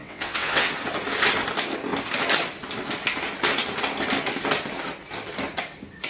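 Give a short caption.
Wrapping paper and tissue paper rustling and crinkling in uneven spells as hands fold it over.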